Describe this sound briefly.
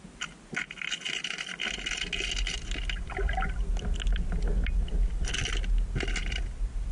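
Sound picked up by a camera submerged in a lake.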